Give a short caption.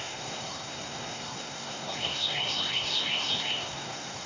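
Steady rushing of a stream spilling over small travertine cascades.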